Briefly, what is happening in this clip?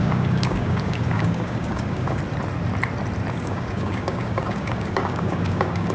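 Two cats eating wet cat food from feeder bowls: wet chewing, lapping and smacking in small irregular clicks.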